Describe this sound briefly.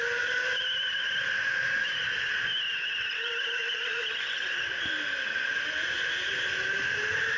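Electric go-kart's motor whining, its pitch rising and falling over and over as the kart speeds up and slows through corners.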